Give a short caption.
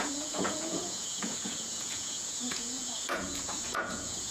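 Steady chorus of crickets and other insects, broken by irregular sharp knocks, some single and some in quick clusters.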